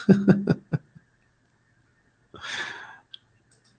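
A man's short laugh, a few quick chuckles in the first second, followed about two and a half seconds in by a breathy exhale like a sigh.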